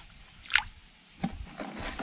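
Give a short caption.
Light splashes and sloshing of water in short, irregular bursts. Hands and small fish are moving in a plastic bucket, and fish are being let go into shallow pond water.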